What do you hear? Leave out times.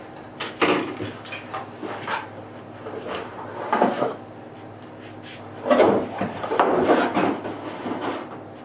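Cardboard packaging handled while a long rifle box is unpacked: scraping and rustling of the box sliding and opening.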